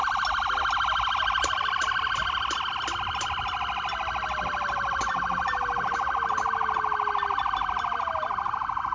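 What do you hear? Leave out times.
Several emergency-vehicle sirens sounding at once as a procession passes.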